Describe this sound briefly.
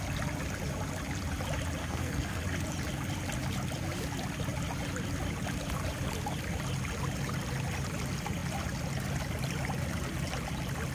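Steady flowing water of a stream.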